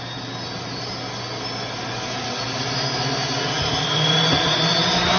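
Quadcopter's four electric motors and propellers spinning up for takeoff: a buzzing whine that rises in pitch and grows steadily louder as the throttle comes up, the drone lifting off the ground near the end.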